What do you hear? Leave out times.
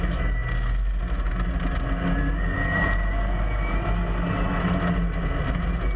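UTV engine running steadily with a low drone, heard close up from the vehicle.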